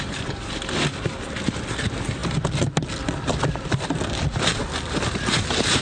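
A stiff quilted 7D car floor mat being pushed and pressed into a car footwell: rustling and scraping with many irregular knocks and clicks as the mat is worked against the floor and trim.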